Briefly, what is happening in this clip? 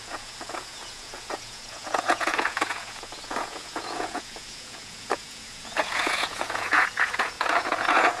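Skateboard on asphalt: two spells of rattling clicks and scrapes from the board and wheels.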